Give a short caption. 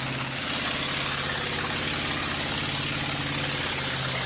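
Freshly built V8 engine running.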